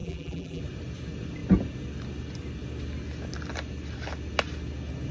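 Plastic juice bottles handled at a drink dispenser: one thump about one and a half seconds in, then a few light clicks, over a steady low rumble.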